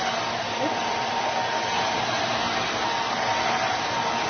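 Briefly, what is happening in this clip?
Hand-held hair dryer running steadily, an even rush of air with a faint steady whine over it.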